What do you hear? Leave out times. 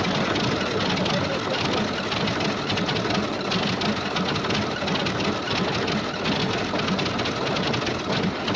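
Modified pulling tractor's engine running at a rough idle with a fast, steady knocking rattle.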